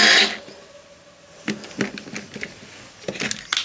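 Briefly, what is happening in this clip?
Drill-driver motor running as it drives a screw into a wooden block, in two runs.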